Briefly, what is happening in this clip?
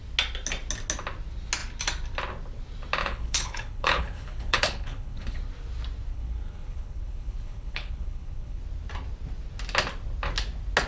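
Irregular metallic clinks and clicks of a wrench and bicycle chain as the rear wheel is set back in the frame to tension a chain that was too loose, over a low steady hum.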